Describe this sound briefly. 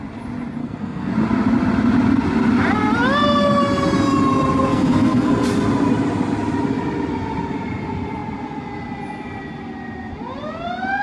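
Fire engine siren sounding as the engine pulls out and drives off.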